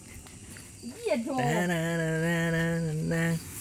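A man's voice holding one long, steady drawn-out call for about two seconds, starting a little over a second in.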